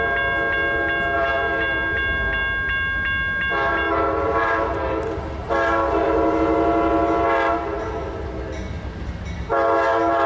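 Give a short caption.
A locomotive's multi-chime air horn playing a horn show.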